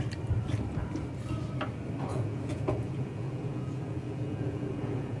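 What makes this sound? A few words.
stirring spoon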